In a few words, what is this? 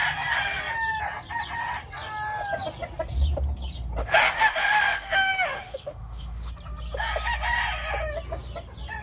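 rooster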